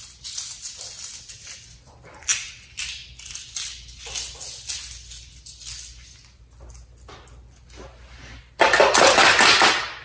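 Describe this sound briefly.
Raw eggs crushed by hand, the shells cracking and crackling over bowls of dry dog kibble, in short scattered bursts with pauses between.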